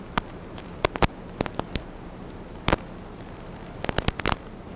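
Steady radio static hiss with a faint hum, broken by about a dozen sharp, irregular crackles and pops that bunch together near the end, typical of an analog FPV video link's receiver audio.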